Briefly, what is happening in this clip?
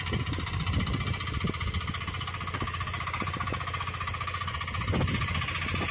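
Single-cylinder 9 HP diesel engine of a walk-behind power tiller running under load with a rapid, steady knock as it drags a weeder between crop rows.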